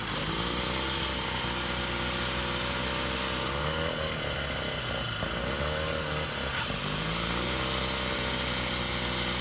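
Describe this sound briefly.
Portable fire pump engine on a small fire truck running hard.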